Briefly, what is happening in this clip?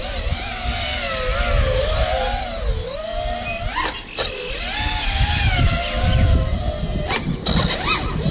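Brushless motors and props of a 6S FPV freestyle quadcopter whining, the pitch swinging up and down with the throttle, with a few sharp climbs and sudden drops.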